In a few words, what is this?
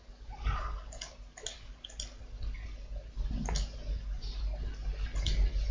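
computer mouse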